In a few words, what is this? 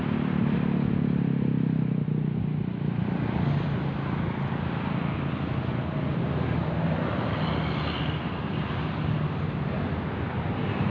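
road traffic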